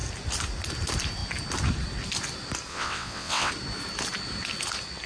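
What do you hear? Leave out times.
Footsteps walking on a snow-covered street, with scattered sharp clicks and a low rumble.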